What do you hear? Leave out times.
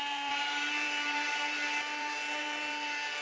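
Electric angle grinder with a polishing pad running at steady speed, a continuous motor whine with the pad rubbing along a chrome exhaust pipe as it buffs off blue heat discoloration.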